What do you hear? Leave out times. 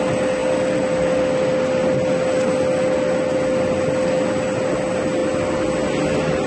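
Vacuum pump running steadily with one constant humming tone, drawing the air out of a container of carrots being vacuum-treated for pickling.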